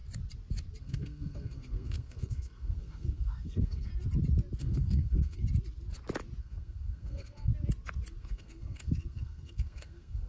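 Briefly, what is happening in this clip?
Barber's scissors snipping hair cut over a comb, in quick runs of short crisp snips with brief pauses between, over a low rumble.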